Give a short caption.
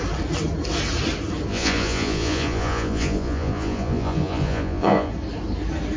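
Hands mixing and kneading a crumbly sesame-and-flour dough in a glass bowl: repeated soft scraping and rustling strokes.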